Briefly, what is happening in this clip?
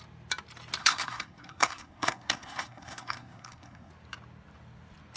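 Fire alarm pull stations being handled and worked by hand: irregular clusters of sharp clicks and rattling clatter from their handles and housings.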